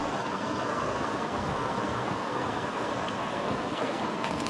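Shallow mountain creek running over rocks: a steady, even rush of water, with a few faint ticks near the end.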